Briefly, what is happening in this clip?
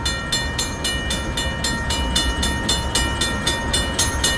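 Railroad grade-crossing bell ringing in rapid, even strokes with the gates down, over the low rumble of an approaching train.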